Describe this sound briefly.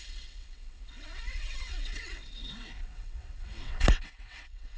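Camera handling noise and fabric rustling as the camera is moved about in an ice-fishing shelter, over a low rumble.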